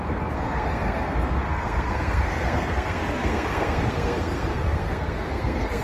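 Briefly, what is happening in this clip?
Hiroshima Electric Railway streetcar running on street track amid road traffic.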